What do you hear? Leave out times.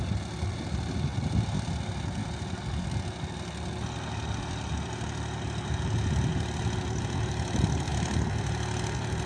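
Mahindra 275 DI tractor's three-cylinder diesel engine running steadily under load, pulling a cultivator.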